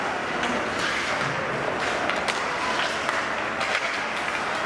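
Ice hockey game play: a steady wash of skates on the ice and spectators, with sharp clacks of sticks and puck several times, the loudest near the end.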